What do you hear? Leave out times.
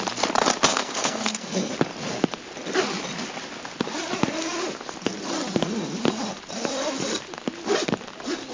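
Tent zippers being pulled and the heavy tent fabric rustling as the inner panels of a Dometic Hub air shelter tent are zipped and fitted. It comes as a string of short, irregular zipping and rustling bursts.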